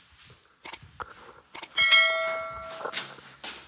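A few short knocks, then about halfway through a single bell-like metallic clang that rings on and fades over about a second; a thump near the end.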